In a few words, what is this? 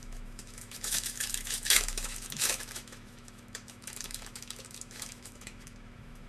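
card pack wrapper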